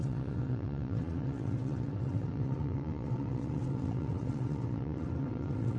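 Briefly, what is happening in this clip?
Jet airliner cabin noise in cruise: a steady, loud drone of the wing-mounted jet engines and rushing airflow.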